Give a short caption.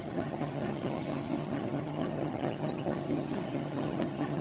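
Queensland Rail C17-class 4-8-0 steam locomotive 974 and its train crossing a steel-truss and timber-trestle bridge: a steady rumble and dense clatter of wheels on the bridge.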